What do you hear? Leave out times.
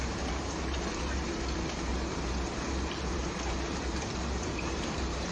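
A BLC4000 wheeled concrete placing machine running at the work site: its engine and pump give a steady low pulsing drone with a constant hum, under an even hiss.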